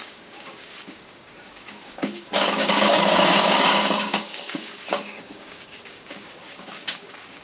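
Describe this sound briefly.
Sewing machine stitching along the welt of a trouser back pocket in short runs.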